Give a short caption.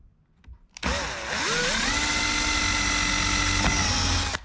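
Power drill with a small bit boring two screw pilot holes into the MDF edge of a door, one after the other.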